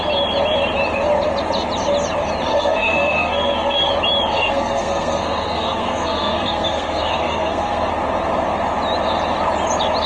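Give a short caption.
Birds calling: short repeated chirps in clusters over a steady background hiss.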